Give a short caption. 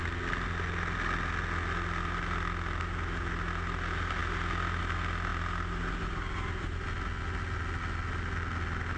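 Light airplane's piston engine and propeller droning steadily as heard inside the cockpit during aerobatic flight, with the engine note shifting slightly a few times.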